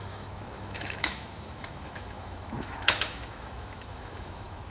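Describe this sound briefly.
Handling clicks and knocks of a brake pedal depressor tool being wedged between the steering wheel and the brake pedal: a few scattered sharp clicks.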